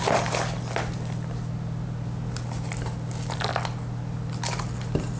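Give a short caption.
Potting mix being scooped with a plastic scoop and worked into a plant pot by hand: a few short, gritty crunching and rustling scrapes, spread out, over a steady low hum.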